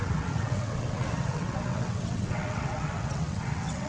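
Outdoor background of faint, indistinct voices over a steady low rumble.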